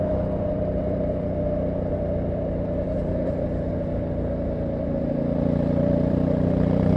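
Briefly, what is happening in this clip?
Honda CRF1100L Africa Twin DCT's parallel-twin engine running at road speed.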